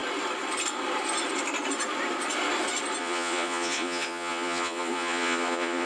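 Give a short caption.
4x4 mud truck's engine running loudly while the truck sits still.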